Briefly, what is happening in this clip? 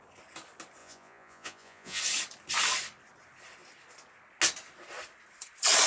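Masking tape being pulled off the roll and laid along a board's edge: a series of short tearing rasps.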